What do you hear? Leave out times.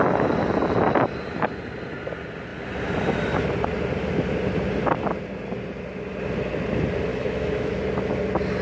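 Tugboat's diesel engine running.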